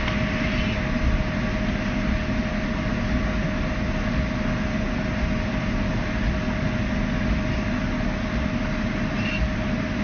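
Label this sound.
freight train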